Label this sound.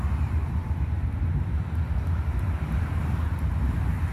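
car horn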